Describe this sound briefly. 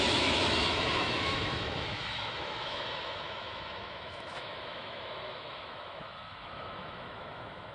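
Delta Boeing 767's twin jet engines on landing approach, passing low overhead.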